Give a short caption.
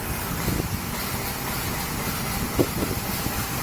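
A diesel locomotive hauling passenger coaches passes close by, a steady rumble of engine and wheels on the rails that grows slowly louder as the coaches roll past.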